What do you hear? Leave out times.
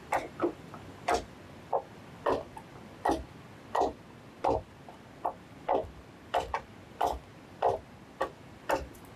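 Machete chopping into green bamboo poles.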